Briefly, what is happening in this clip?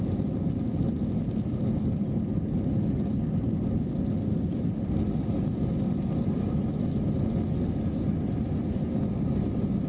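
Cabin noise of an Airbus A321-200 heard from a seat over the wing as it rolls along the ground: a steady, even low rumble of the jet engines and airframe, with faint steady tones above it.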